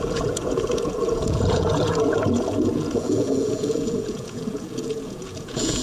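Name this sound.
bubbles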